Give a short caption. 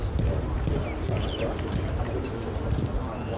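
Footballs being struck in a short passing drill: several sharp kicks at irregular intervals, over players calling to each other in the background.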